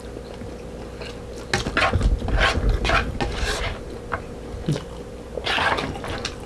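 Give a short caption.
Close-miked mouth eating sounds: chewing and smacking on rice and stewed beef, with irregular wet clicks and crunches.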